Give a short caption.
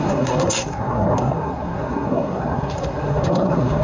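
Clinks, clicks and knocks of metal parts and hand tools being handled while a small engine is reassembled, over a steady low background noise.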